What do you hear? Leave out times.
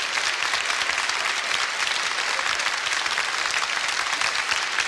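Large theatre audience applauding, many hands clapping in a steady, dense patter.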